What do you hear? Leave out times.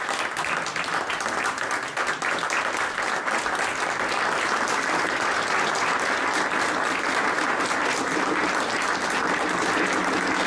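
Audience applauding.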